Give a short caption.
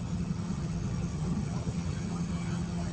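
Union Pacific diesel locomotive's engine running with a steady, heavy low rumble close by.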